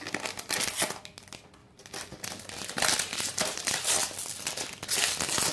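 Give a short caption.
Crinkling and rustling of foil trading-card booster-pack wrappers being handled and pulled from the box, in several bursts.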